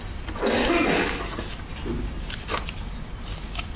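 A short cough-like noise about two-thirds of a second in, then a few faint clicks over a low, steady room hum.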